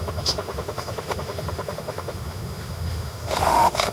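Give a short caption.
Greylag goose grazing, with a soft, rapid pulsing sound as it crops grass.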